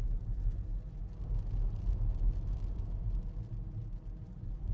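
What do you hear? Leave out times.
Car driving on a wet road, heard from inside the cabin: a steady low rumble of engine and tyres.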